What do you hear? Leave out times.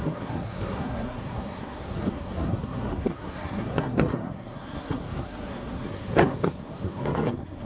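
Wind buffeting the camera microphone as a steady rush.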